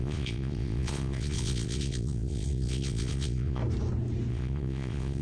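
Steady low room hum with faint rustling from people moving about, and a single light click about a second in.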